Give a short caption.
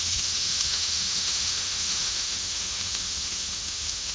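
Meat sizzling on a grill.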